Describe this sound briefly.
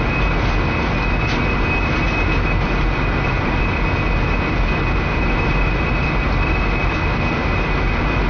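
Steady loud noise of a commercial kitchen's exhaust hood and equipment, with a thin high whine held throughout.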